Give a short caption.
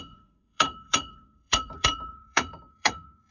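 Hammer blows on a 2010 Ford Fiesta Mk7's rusted-on front brake disc.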